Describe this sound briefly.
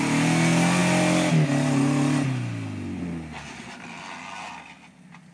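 Jeep Wrangler YJ engine revving hard on a slick mud bank climb.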